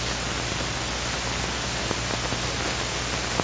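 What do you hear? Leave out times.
Steady hiss and low hum of an old soundtrack's background noise.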